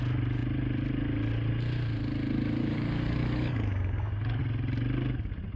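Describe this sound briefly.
ATV engine running continuously under way.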